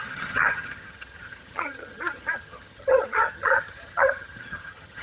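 Dogs barking and yipping in rough play, a string of about nine short, excited calls in quick bursts.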